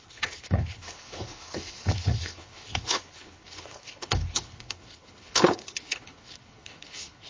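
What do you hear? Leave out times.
Pliers working a battery cable end: scattered metallic clicks, clinks and light knocks.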